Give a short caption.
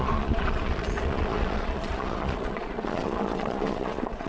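Fat-tyre electric bike ridden over a dirt and gravel trail: wind on the microphone and the tyres rolling over rough ground, with many small rattles and clicks.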